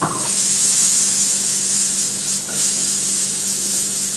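Diced apple sizzling in butter in a skillet as the pan is moved around: a steady frying hiss, with a couple of faint clicks of the pan.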